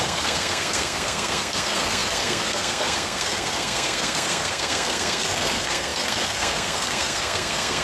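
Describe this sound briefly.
Steady rain falling on garden foliage and surfaces: an even hiss dotted with many separate drop hits.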